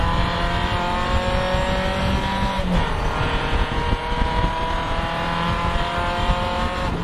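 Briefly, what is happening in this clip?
Triumph vintage race car's engine heard from the open cockpit, revving up again and again as it pulls through the gears and dropping in pitch at each shift and lift, over steady wind rush.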